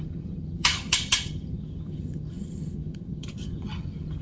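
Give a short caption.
Sharp clicks and cracks of barnacles being pried and snapped off a small sea turtle's shell by hand.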